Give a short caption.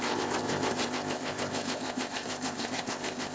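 Brother NV2600 embroidery machine stitching at a fast, even rate.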